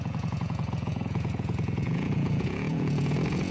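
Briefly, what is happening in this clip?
A 1973 CZ 125 Sport's single-cylinder two-stroke engine running, first at a steady idle.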